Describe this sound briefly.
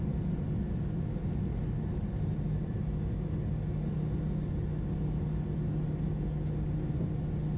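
Steady cabin rumble of an Airbus A320 taxiing with its jet engines at idle, with a low steady hum through it.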